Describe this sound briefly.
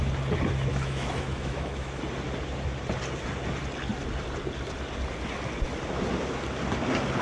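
A fishing boat's engine running steadily with a low hum, over the wash of waves.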